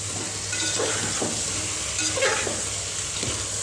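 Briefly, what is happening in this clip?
Chicken leg pieces sizzling in oil and masala in a pressure cooker pot, stirred with a metal perforated spatula that scrapes and knocks against the pot now and then.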